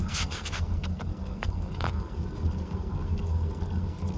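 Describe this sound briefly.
Eheim Compact 600 submersible pump running under water in a bucket, a steady low hum, with the sound of water pouring and trickling as it circulates through the hose.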